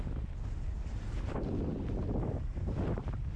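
Wind buffeting a camera microphone during a fast mountain-bike run down a dual slalom track: a loud, heavy low rumble with gusty hiss, right after the start.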